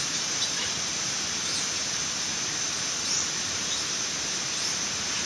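Tropical forest ambience: a steady, even hiss with a few faint, short high chirps about once a second.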